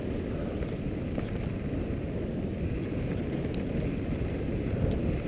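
Wind rush on the microphone and tyre rumble from a Giant Glory downhill mountain bike rolling fast over a dirt and bark-strewn track, heard through a helmet-mounted GoPro, with a few sharp clicks of the bike rattling.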